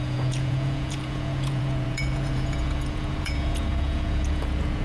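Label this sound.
utensils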